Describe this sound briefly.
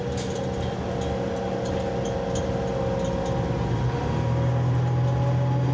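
Inside a 2007 New Flyer D40LF transit bus.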